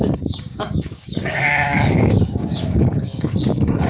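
A Sardi sheep bleating: one wavering bleat about one and a half seconds in, amid scuffling and knocking sounds.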